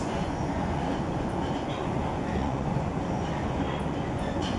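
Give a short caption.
London Underground Bakerloo line 1972 Tube Stock train running through a tunnel, heard from inside the carriage: loud, steady wheel and running noise with a few clicks.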